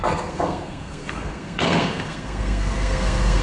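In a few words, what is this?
spray can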